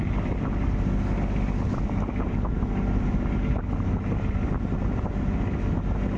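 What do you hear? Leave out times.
Fishing boat's engine running steadily while under way, with wind noise on the microphone.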